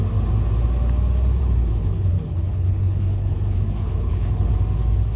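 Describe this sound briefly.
A Scania N230UD OmniCity double-decker bus's five-cylinder diesel engine running under way, heard from inside the passenger saloon as a steady low drone.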